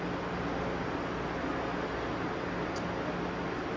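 Steady rushing noise with an even low hum from high-speed trains standing at a station platform, their ventilation and equipment running. A short high tick about three seconds in.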